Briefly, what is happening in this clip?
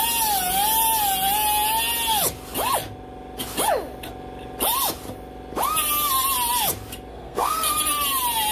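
Central Pneumatic composite air die grinder with a cut-off wheel cutting through 7/8-inch hot-rolled steel bar: a steady high whine over a hiss, its pitch dipping and wobbling as the wheel is pressed into the cut.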